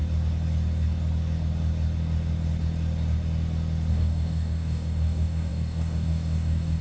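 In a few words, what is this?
engine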